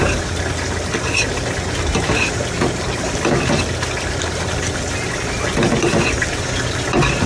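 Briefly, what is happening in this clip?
Chicken curry simmering in a frying pan: a steady hiss with irregular bubbles popping, and a few louder knocks.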